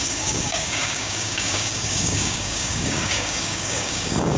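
Sliced onions sizzling in hot oil in a kadai while a wooden spoon stirs them, with a few sharp taps of the spoon against the pan. There are about five taps, the last two near the end.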